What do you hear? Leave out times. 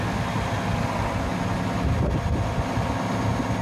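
International Harvester 1086 tractor's six-cylinder diesel engine idling steadily.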